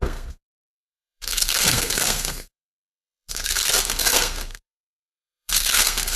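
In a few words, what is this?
card pack wrapper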